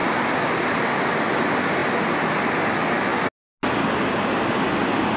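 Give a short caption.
Blast furnace cast house during tapping: a loud, steady rushing noise as hot metal and flame jet from the tap hole.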